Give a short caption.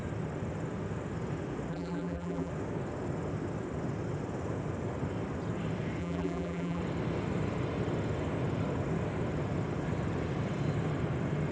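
Diesel freight locomotives hauling a long container train, a steady low engine sound growing gradually louder as the train approaches.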